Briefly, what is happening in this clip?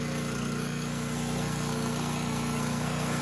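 Homelite portable generator's small single-cylinder engine running steadily at its governed speed of about 3600 rpm, which gives a 60 Hz output.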